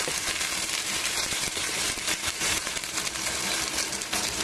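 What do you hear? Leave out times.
Chicken wings sizzling in oil in a stainless steel frying pan: a steady, dense crackle of spitting fat.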